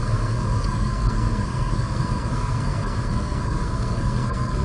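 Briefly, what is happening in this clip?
Steady low background hum and hiss of room noise, with no distinct handling sounds.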